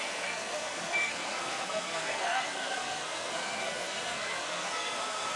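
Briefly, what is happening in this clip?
White water rushing steadily over and between rock channels of a waterfall.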